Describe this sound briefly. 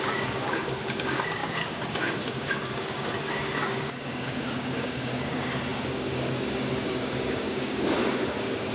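Automatic socket assembly machine running: a steady hum from its vibratory bowl feeders and drives, with short clicks and snaps from its air-driven actuators and tones that switch on and off.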